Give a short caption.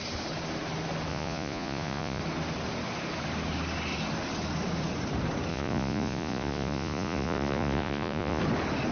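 Navy H-60 Seahawk helicopter running on the ground, its twin turboshaft engines whining and main rotor beating steadily.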